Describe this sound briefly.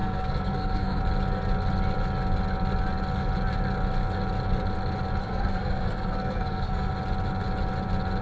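Demolition derby truck's engine idling steadily, heard from inside the stripped-out cab.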